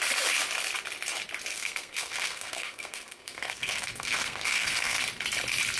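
Small plastic toy wrapper crinkling and crackling steadily as fingers work it open to get at a doll outfit.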